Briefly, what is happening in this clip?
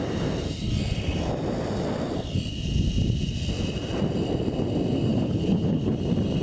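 Zipline trolley's pulley wheels running along the steel cable.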